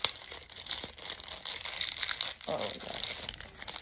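Foil wrapper of a Pokémon Sun & Moon Unbroken Bonds booster pack crinkling steadily as fingers pull the snipped pack open.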